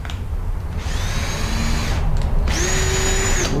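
Cordless drill boring a bolt hole through the rim of a plastic toilet flange, run in two short bursts of whine of about a second each, the second one steadier.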